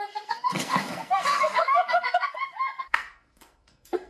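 A person laughing: a sharp breathy outburst about a second in, then a quick run of repeated pitched "ha" pulses that stops about three seconds in, and the laughing starts up again near the end.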